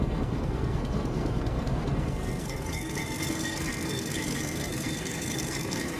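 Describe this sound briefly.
Rail journey aboard the DT12002 diesel locomotive: a steady low running rumble.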